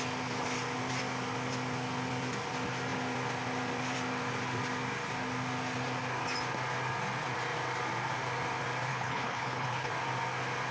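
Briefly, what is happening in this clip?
A steady mechanical hum with a low, even tone, and a few faint light ticks over it.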